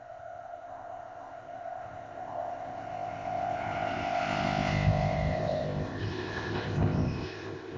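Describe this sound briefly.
A locomotive-hauled freight train of engineering wagons approaching and passing through at speed.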